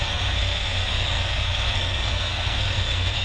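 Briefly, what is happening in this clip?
Steady road and engine noise of a car cruising on a motorway, heard from inside the cabin: an even rumble and tyre hiss with no change in speed.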